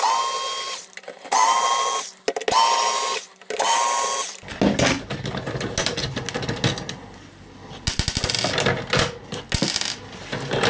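Electric screwdriver whining in four short runs, one per screw, undoing the four screws in the sheet-metal base of a satellite set-top box. About four and a half seconds in, it gives way to light clicks and rattles of the loosened screws and metal casing being handled.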